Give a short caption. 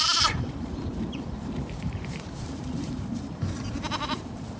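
Zwartbles sheep bleating.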